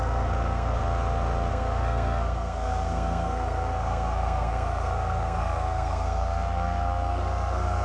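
Paramotor engine and propeller running steadily in flight, a constant drone that holds the same pitch throughout.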